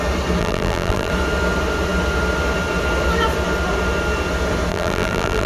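Steady rumble of a bus running, engine and road noise heard from inside the passenger cabin, with a faint high tone from about a second in that fades out a couple of seconds later.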